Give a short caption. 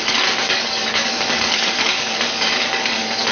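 A steady hum.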